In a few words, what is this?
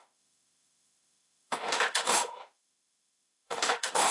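coins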